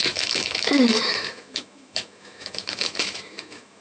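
Small clear plastic bag crinkling as it is handled and pulled at while being opened. The crinkling is dense for the first second and a half, then thins to a few scattered crinkles.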